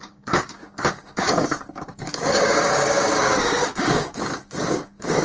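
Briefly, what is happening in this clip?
Small electric drill drilling a hole through a plastic fan housing for a cable gland.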